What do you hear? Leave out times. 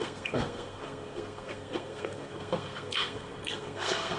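Chewing crispy breadcrumb-coated chicken strips.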